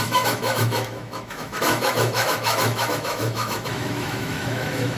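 A round file rasping back and forth in a knockout hole of a steel panel board enclosure, with quick, even scraping strokes, to clear the burr from the punched hole. The strokes die away about four seconds in.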